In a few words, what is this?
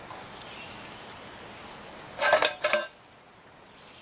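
pots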